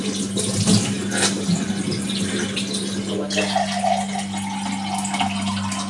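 Kitchen cold-water tap running into the sink, a steady splashing stream left running to clear stale-tasting water before drinking. About halfway through, a hollow tone joins the splashing.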